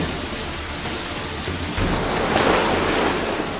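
Steady rain: an even hiss of falling drops that gets louder about two seconds in, with a low rumble underneath.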